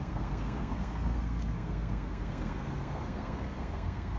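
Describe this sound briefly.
Street ambience: road traffic with a steady low rumble, and indistinct chatter from people standing along the sidewalk.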